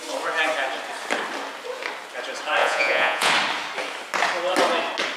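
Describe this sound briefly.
Overlapping chatter and calls from players in a gym, with volleyballs being hit and bouncing as short smacks and thuds throughout.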